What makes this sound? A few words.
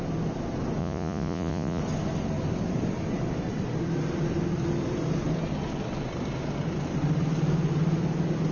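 machine drone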